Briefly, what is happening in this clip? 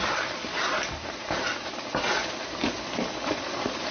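Cabbage, peas and tomato sizzling in a hot pan with a steady hiss.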